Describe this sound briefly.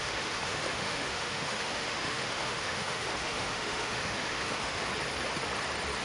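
Small mountain waterfall cascading over rocks into a pool.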